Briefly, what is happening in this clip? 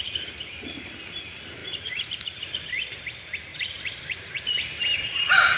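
Woodland birds chirping faintly.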